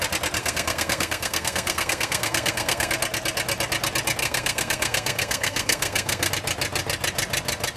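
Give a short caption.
Antique two-cylinder John Deere tractor engine pulling a weight-transfer sled under heavy load, its exhaust beating in a steady rapid pulse.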